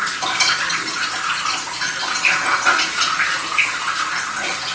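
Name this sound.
wind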